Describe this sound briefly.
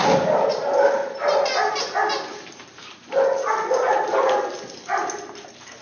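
Dogs barking and yipping in short bursts during rough play-tugging over a plush toy.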